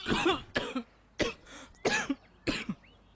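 A man coughing hard, about five rasping coughs in a row, from an irritated throat.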